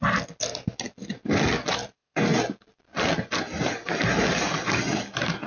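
Close-miked chewing and crunching of a mouthful of Cocoa Pebbles cereal. It comes in irregular bursts with sharp crackles and short pauses, and runs more continuously in the second half.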